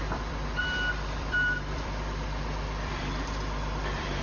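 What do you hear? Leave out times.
Komatsu D65PX-15 bulldozer's six-cylinder diesel running steadily.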